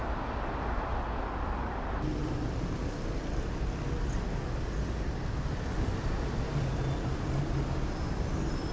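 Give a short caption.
Road traffic passing close by: cars driving and queuing in a bridge lane, a steady hum of engines and tyres.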